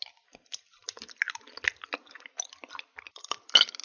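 Irregular smacking and chewing mouth noises: eating sounds made for the puppets gobbling the honey from the jar, with a louder smack near the end.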